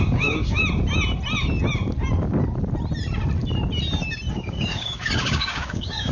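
Gulls calling while they dive onto the water for food: a rapid run of repeated calls, about three a second, for the first two and a half seconds, then overlapping higher squealing calls from several birds.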